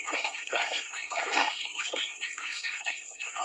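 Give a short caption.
Water splashing and dripping as a wet gill net is hauled up and handled by someone wading in a river.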